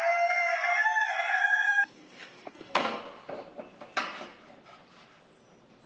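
A rooster crows loudly for about two seconds and cuts off suddenly. After it, a corrugated metal roofing sheet knocks and rattles as it is handled, with two sharp knocks about a second apart.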